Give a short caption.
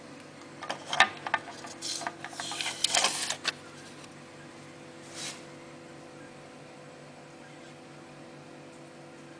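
Tokheim outdoor payment terminal: a couple of short high beeps.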